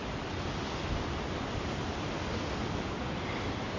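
Ocean surf washing against a rocky shore in a heavy swell: a steady roar of breaking water, with wind buffeting the microphone.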